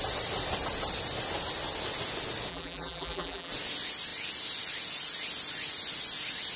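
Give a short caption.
Insects trilling steadily from the roadside vegetation, a constant high-pitched chorus.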